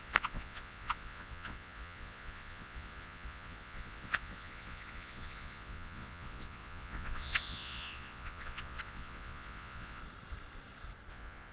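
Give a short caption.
Steady heavy rain falling on a pond and the brush around it.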